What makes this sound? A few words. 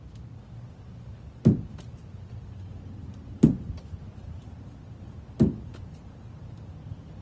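lacrosse stick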